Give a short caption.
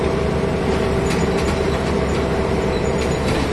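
Renault R312 city bus heard from inside the passenger cabin while driving along, its engine and drivetrain running with a steady hum and whine that drifts slowly in pitch.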